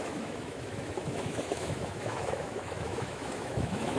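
Seawater washing against shoreline rocks, with wind buffeting the microphone: a steady, rushing noise.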